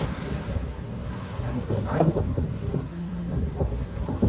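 Wind buffeting the microphone over the rush and splash of a sailing yacht's bow wave pushing through choppy sea, with a brief louder gust near the end.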